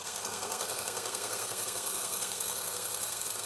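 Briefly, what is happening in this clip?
Robert Sorby ProEdge belt linisher switched on and running.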